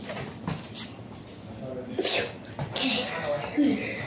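A child's short, sharp vocal burst about two seconds in, like a shout or forceful exhale, then a breathy hiss and a brief voice near the end.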